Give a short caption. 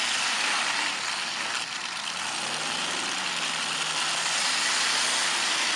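Many demolition derby cars' engines running and revving together in a loud, continuous roar, their pitches rising and falling over one another.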